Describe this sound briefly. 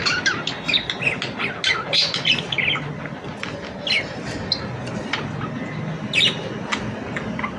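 Pet budgerigars chirping and chattering in short, quick, high notes.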